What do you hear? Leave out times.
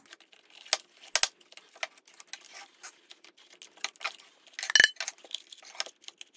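Handling noise of cord and drum skin being pulled and threaded while a natural skin is laced onto a pandeiro frame: scrapes, rustles and light knocks.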